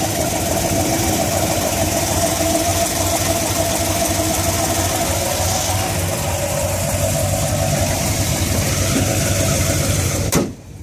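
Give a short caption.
Modified 5.3-litre V8 of a 2008 Chevrolet Silverado, with an EPS 227/230 camshaft and a FAST LSXRT 102 intake, idling steadily.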